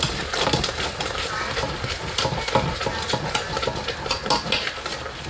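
Wooden spoon stirring sugar into thick carrot halwa in a stainless steel saucepan, with irregular scrapes and clicks of the spoon against the pot, several a second.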